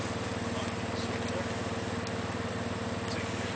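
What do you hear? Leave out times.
Yamaha ATV engine idling steadily, with a few faint clicks over it.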